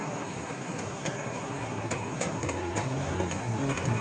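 Irregular light metal clicks as the 30 mm steering-stem nut on a motorcycle's top yoke (handlebar bridge) is worked loose with a socket tool and turned off by hand, over a low steady hum.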